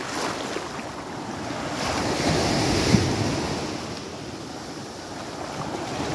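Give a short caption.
Small sea waves breaking and washing up a sandy beach.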